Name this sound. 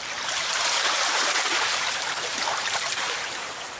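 waves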